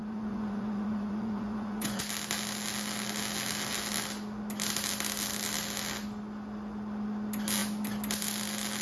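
Arc welding brackets onto a Jeep front axle: the arc crackles in three runs of a second or two each over a steady electrical hum.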